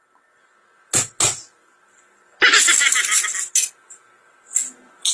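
Two sharp taps, then about a second of dense crackling and a few small clicks near the end: a balut duck eggshell being cracked and picked apart over a plate.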